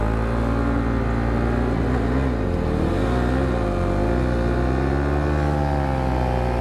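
KTM Duke 390 single-cylinder engine revved hard and held at high revs for a burnout in dirt. The revs dip and climb again several times in the middle.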